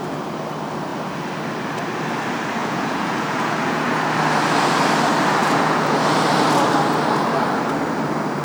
West Loop, Chicago, IL, USA - buzzzzz
High pitched buzz from meter in front of building Green Line train above.